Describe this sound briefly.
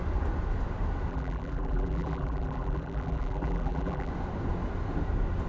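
JR East 415 series electric train running steadily at speed, heard from inside its front cab car: continuous wheel-on-rail running noise with a faint steady whine and a few brief knocks.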